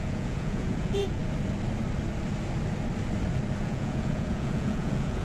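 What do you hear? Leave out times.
Steady engine and road noise inside the cabin of a 2022 Suzuki Alto driving at highway speed, mostly low in pitch.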